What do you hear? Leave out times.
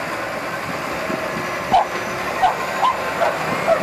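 A farm tractor's engine running steadily.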